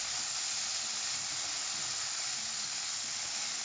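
Okra pieces frying in hot oil in a kadai: a steady, high sizzling hiss.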